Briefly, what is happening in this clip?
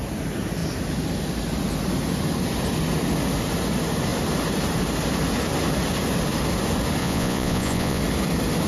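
Steady rushing of a powerful jet of water shooting from a dam outlet and crashing into the creek below.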